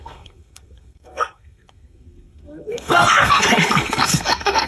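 A toddler laughing hard, in a quick run of breathy laughs that starts about three seconds in after a near-quiet start.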